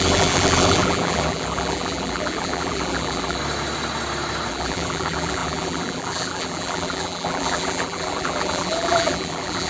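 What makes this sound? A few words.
motor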